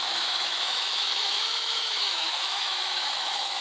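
A 24-volt cordless mini chainsaw running steadily under load, its chain cutting through a log of green ipê hardwood.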